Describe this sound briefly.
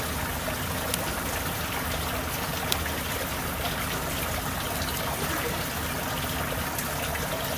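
Semi truck's diesel engine idling with a steady low rumble.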